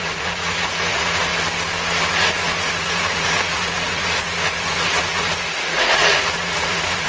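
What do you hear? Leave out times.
A 434 cu in small-block Chevrolet V8 racing engine running steadily on an engine dyno.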